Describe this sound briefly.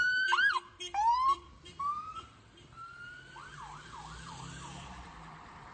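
UK police sirens in two takes.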